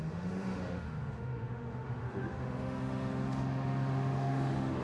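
A car's engine running as it drives slowly past, its pitch rising a little about a second in, then holding steady and growing louder toward the end.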